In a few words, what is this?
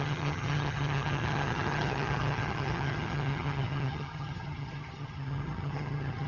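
tractor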